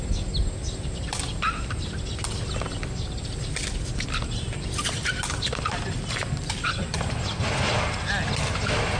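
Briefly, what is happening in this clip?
Irregular sharp knocks of a woven plastic sepak takraw ball being kicked back and forth during a rally.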